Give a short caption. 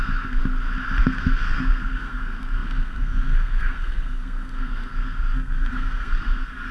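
Skis sliding over packed snow, with wind buffeting the camera's microphone.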